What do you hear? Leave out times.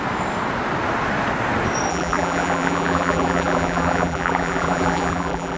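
City street traffic running steadily.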